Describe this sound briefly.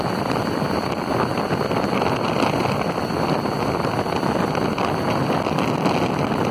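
Wind rushing over the microphone of a moving Suzuki AX100 motorcycle, with its two-stroke single-cylinder engine running underneath at a steady road speed. The noise is loud and even, without breaks.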